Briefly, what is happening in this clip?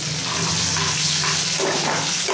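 Oil sizzling steadily in a metal frying pan as garlic, ginger, cumin and green chillies fry for a tadka. A metal spoon stirs through the oil, scraping and knocking against the pan several times.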